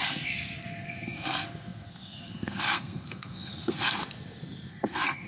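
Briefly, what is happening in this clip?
Knife strokes chopping rolled pasta dough against a wooden board.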